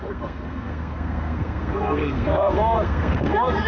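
Shouts and calls from players on an outdoor football pitch, growing louder about two seconds in, over a steady low hum, with a couple of sharp knocks near the end.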